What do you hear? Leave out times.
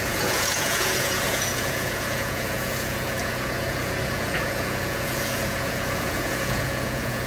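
A New Holland hydraulic excavator's diesel engine running steadily during building demolition.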